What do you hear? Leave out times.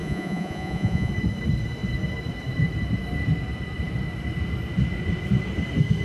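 Gatwick Express Class 387 electric multiple unit standing at the platform with a steady electrical hum.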